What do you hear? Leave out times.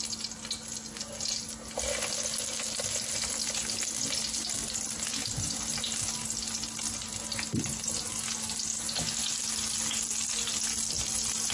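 Masala-coated aubergine halves sizzling as they are fried in hot oil in a frying pan, more being laid in one at a time.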